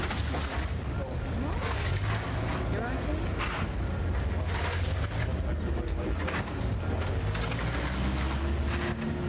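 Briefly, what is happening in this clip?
Busy loading-area sound.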